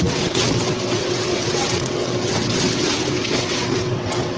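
Bubble wrap rustling and crinkling softly as it is handled and the radio is slid out of it.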